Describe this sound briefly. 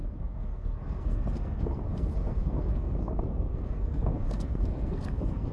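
Wind buffeting the microphone in the open back of a moving pickup truck, over the steady low rumble of the truck driving down a rough dirt track, with scattered knocks and rattles.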